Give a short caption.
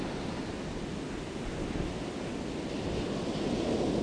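Ocean surf breaking and washing up a sandy beach, swelling and easing in several waves, with wind buffeting the microphone.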